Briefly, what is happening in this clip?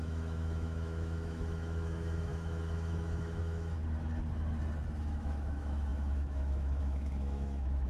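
1964 Lambretta Series 3 scooter's single-cylinder two-stroke engine pulling in top gear at road speed, with wind rumble.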